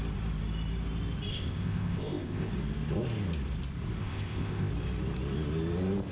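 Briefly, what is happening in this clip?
A Honda sport motorcycle's engine, heard from the rider's own bike, rising and falling in pitch several times as it accelerates and eases off in slow street traffic. Several short horn toots sound over it.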